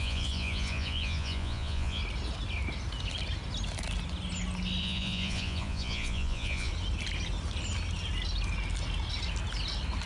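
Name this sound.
birds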